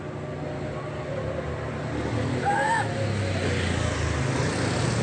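A car approaching on the road, its engine rumble and tyre noise growing steadily louder through the second half.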